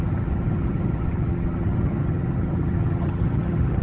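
A sailboat's engine running steadily under power, with an even low pulsing drone that does not change.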